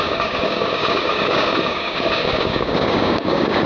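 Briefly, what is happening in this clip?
A 111-shot consumer fireworks cake firing tube after tube.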